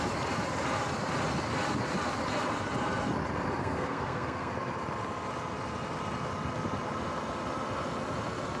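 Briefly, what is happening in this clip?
Sur-Ron X electric dirt bike under way.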